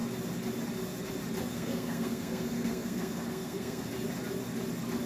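Treadmill running under a runner: a steady motor and belt hum with regular footfalls thudding on the deck.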